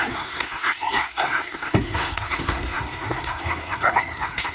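Dogs panting quickly, with a couple of short whines in the second half.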